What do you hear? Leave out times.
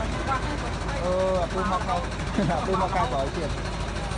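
Truck engine idling steadily, under people talking.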